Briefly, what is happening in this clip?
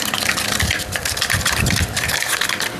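A wooden stick stirring glitter-glue slime in a small plastic cup, with quick irregular clicks and taps as it scrapes and knocks the cup. The glue is thickening into slime as the starch is stirred in.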